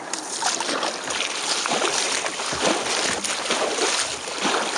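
Water splashing and rushing against the bow of a paddled sea kayak, right at the microphone of a waterproof camera on the foredeck. The splashing starts suddenly about a third of a second in, with repeated sharper splashes.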